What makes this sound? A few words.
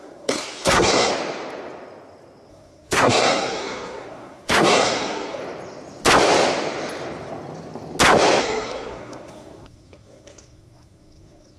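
gunshot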